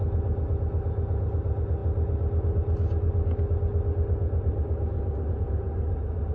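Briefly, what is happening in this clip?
Semi truck's diesel engine running steadily at low speed, heard inside the cab as the truck creeps forward, a deep continuous rumble.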